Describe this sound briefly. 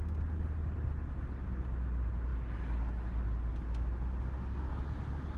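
Road noise inside a moving car's cabin.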